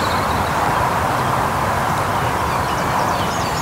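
Open-field ambience: a steady background hiss and low rumble, with faint high chirps of small birds, mostly near the end.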